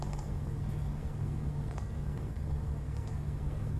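Computer mouse clicking: a quick cluster of clicks at the start, then single clicks about once a second. A low steady hum runs underneath.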